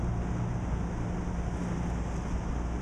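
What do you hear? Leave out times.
Steady city street traffic noise, a continuous hiss with a low hum under it.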